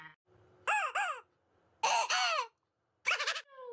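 A rubber duck squeeze toy squeaking four times: two quick squeaks about a second in, a longer one halfway through, and a last one that slides down in pitch. A drawn-out voice wail cuts off just after the start.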